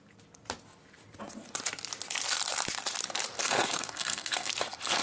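Foil wrapper of a Pokémon booster pack being torn open and crumpled by hand, a dense crackling rustle that starts about a second in, after a couple of small clicks.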